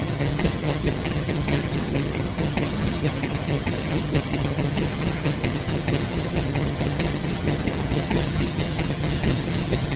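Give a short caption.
Loaded ore wagons of a long freight train rolling past, their wheels clicking steadily over the rail joints.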